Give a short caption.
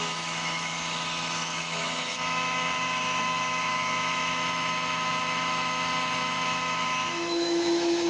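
Electric surface planer running with a steady whine while beech boards are fed across the cutter block.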